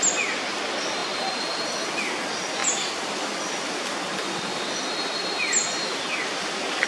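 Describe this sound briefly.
Steady outdoor hiss with birds chirping now and then: short, quick high chirps and a few longer high whistled notes, scattered and not in any rhythm.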